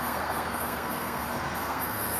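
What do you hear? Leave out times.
Baltimore Metro Subway train running into a surface station and slowing to a stop at the platform: a steady rumble of wheels and traction motors.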